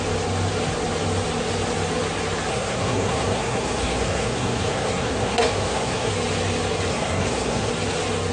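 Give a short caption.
Bite-sized chicken pieces sizzling steadily in oil in a frying pan, over a steady low hum.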